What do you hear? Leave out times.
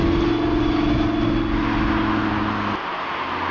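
Audi R8 Spyder's engine running past at steady revs.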